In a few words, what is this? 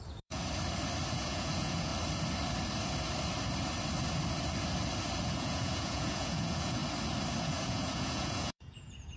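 rumble and birds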